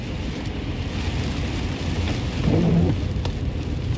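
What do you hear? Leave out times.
Rain on a moving car, heard from inside the cabin: a steady patter on the glass and roof over a low road rumble.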